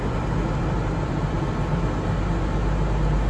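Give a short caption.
Avanti West Coast Class 390 Pendolino electric train pulling out past the platform. A steady low rumble and hum.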